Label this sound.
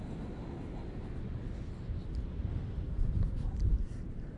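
wind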